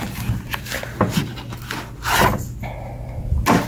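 Cardboard tarot card box being handled as the deck and its folded paper insert are slid out: scattered soft scuffs and rustles, with a short rustle a little past halfway and a sharp tap near the end.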